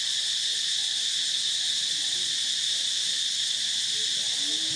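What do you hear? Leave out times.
Steady, shrill chorus of insects, one unbroken high drone.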